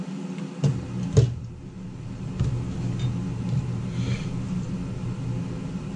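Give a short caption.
Ventilation (fume extractor) fan running with a steady hum, with several short hissing bursts of aerosol contact cleaner being sprayed on a laptop motherboard's connectors.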